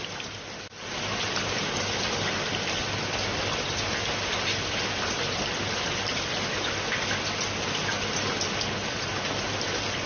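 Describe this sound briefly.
Steady rain falling on leaves and wet stone steps, with many close drops ticking.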